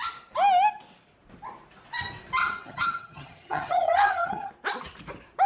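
A small dog whining and yipping in a string of short, high calls, some wavering up and down in pitch: an excited greeting of its owners coming home.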